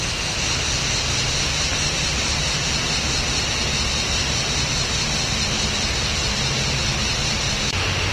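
Steady, even hiss of a trail camera's microphone in evening woodland, with a constant high-pitched band in it. The tone shifts slightly about seven and a half seconds in, where one trail-camera clip gives way to the next.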